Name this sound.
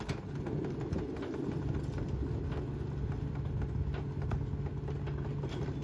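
garbage truck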